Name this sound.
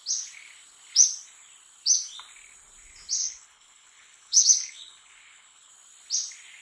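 bird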